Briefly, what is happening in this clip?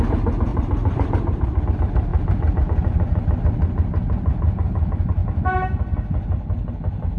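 Lanz Bulldog tractors' single-cylinder two-stroke hot-bulb engines running as they drive past.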